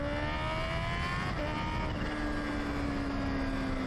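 Kawasaki Ninja H2's supercharged inline-four running under way: the engine note rises for about a second and a half, steps at a gear change, then slowly falls as the throttle eases. Heavy wind rush lies under it.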